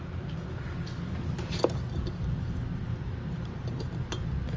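Steady low background hum with a few light clicks and knocks of handling. The sharpest click, with a brief squeak, comes just under two seconds in.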